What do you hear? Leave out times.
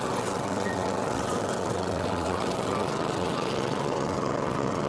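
Murray walk-behind push mower's small petrol engine running steadily while its blade cuts through tall weeds.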